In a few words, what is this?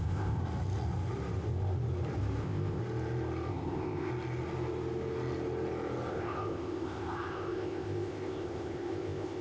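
jet boat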